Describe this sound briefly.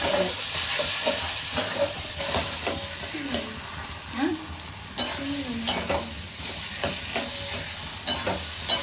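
Flat steel spatula stirring and scraping a thick taro-leaf paste around a stainless steel kadai, metal scraping on metal with frequent clicks and short squeaky scrapes over a steady frying sizzle. The paste is being sautéed in the last stage of cooking.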